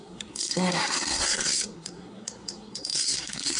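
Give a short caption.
Fishing reel being cranked in three spurts of whirring while a hooked fish is reeled in, with sharp single clicks from the reel between the spurts.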